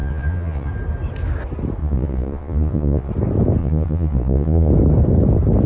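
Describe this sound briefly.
Wind buffeting the microphone.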